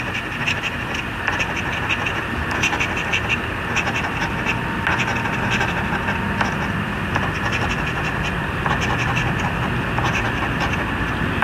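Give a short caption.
A coin scraping the scratch-off coating off a paper lottery ticket: a faint, steady run of short scratching strokes.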